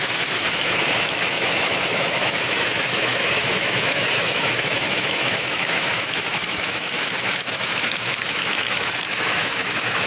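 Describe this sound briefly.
Heavy rain falling steadily on leaves and ground, an even, continuous hiss of drops.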